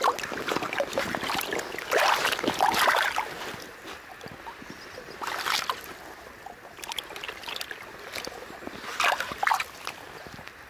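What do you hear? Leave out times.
Shallow water sloshing and splashing in irregular short bursts, with quiet gaps between them.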